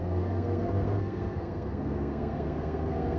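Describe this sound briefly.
Car engine and road noise heard from inside the cabin.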